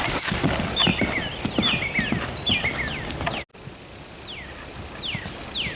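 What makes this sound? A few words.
horse hooves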